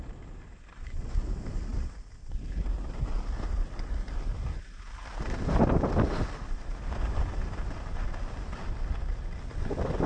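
Wind buffeting the microphone over the rush and scrape of edges sliding on groomed, hard-packed snow during a downhill run, with louder scraping surges about five and a half seconds in and again near the end.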